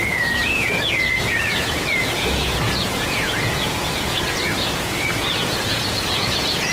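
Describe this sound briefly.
Small songbirds chirping and singing.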